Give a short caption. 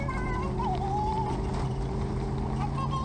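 Engine and road noise of a moving vehicle, heard from the vehicle itself.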